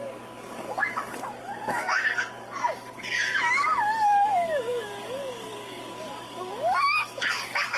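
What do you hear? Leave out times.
Young children squealing and laughing as they play, in a string of high, sliding shrieks and short yelps with brief pauses between them, over a steady low hum.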